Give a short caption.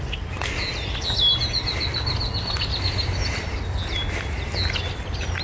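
Several songbirds singing and calling, with repeated high trills, over a low steady rumble.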